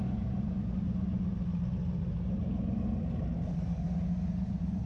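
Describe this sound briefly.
Chevrolet S10 drag truck's engine revving hard through a burnout.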